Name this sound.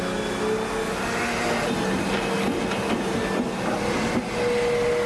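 excavator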